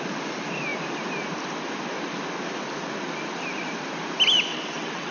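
Steady rush of fast-flowing river water, with a bird chirping briefly a few times above it, the clearest chirp about four and a half seconds in.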